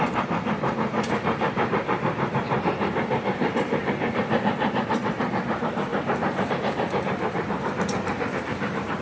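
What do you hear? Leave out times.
Steam locomotive pulling a train away, its exhaust chuffing in a steady, even rhythm, with steam hiss underneath.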